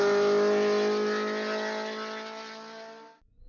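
Osella PA9 race car's engine running hard with a steady note as the car pulls away, growing fainter with distance, then cut off suddenly near the end.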